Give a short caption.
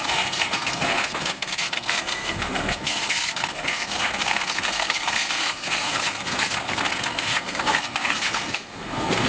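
Komatsu PC200-8 Hybrid excavator working: its diesel engine running under load amid the clatter of broken rock against the steel bucket and the dump truck's bed.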